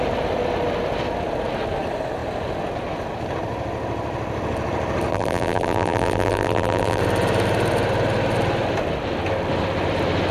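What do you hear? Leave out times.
Suzuki Boulevard C50's 805 cc V-twin engine running under way, heard from a camera clamped to the front bumper, with wind and road noise.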